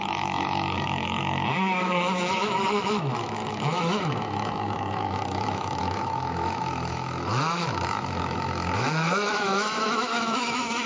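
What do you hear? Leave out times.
Zenoah two-stroke gas engine of an MHZ Drambuie on Ice RC boat running at high revs. Its pitch dips and climbs back several times as the throttle is eased off and opened again.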